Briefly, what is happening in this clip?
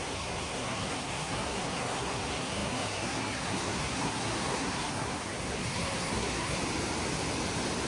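Waterfall rushing steadily.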